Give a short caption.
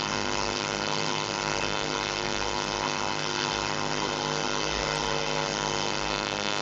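Steady electrical hum with a stack of even overtones, unchanging throughout and with no other sound over it.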